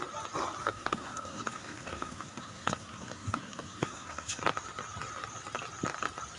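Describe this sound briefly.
Outdoor ambience: faint background voices under a steady high-pitched drone, with scattered short clicks throughout.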